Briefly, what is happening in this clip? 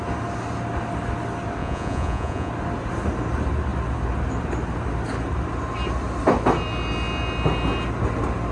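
Inside the cab of an Odakyu 8000 series electric train running and slowing into a station.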